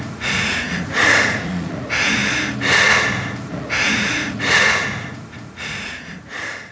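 A man breathing hard, out of breath after dancing: loud breaths in and out following each other just under a second apart, growing fainter over the last couple of seconds and stopping shortly before the end.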